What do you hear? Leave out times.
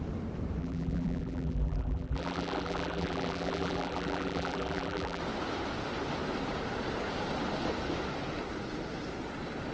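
Steady rushing noise of wind buffeting the microphone over fast, churning river water.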